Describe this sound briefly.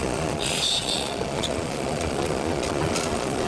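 Steady cockpit noise of a Boeing 737 Classic flight simulator: simulated engine and airflow noise with a constant hum.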